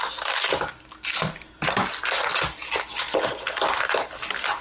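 Cardboard box of Upper Deck Series 2 hockey card packs being torn open and the wrapped packs pulled out, with irregular crinkling and tearing of cardboard and pack wrappers.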